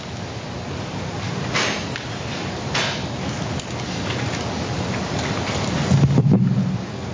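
Rustling, scraping handling noise on a microphone, a steady hiss that grows slowly louder, with two brief louder scrapes in the first half and a low hum swelling near the end.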